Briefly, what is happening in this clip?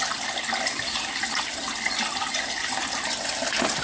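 Shallow stream water trickling and lapping, with a few faint clicks and light splashes.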